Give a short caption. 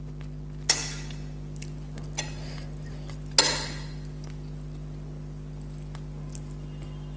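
A metal spoon clinking and scraping against plates in a few sharp strikes.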